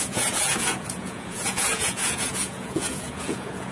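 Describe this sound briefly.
Large kitchen knife slicing through tightly rolled lavash flatbread on a wooden cutting board.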